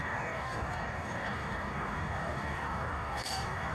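A golf club striking the ball: one sharp, short click about three and a half seconds in, over steady low background noise.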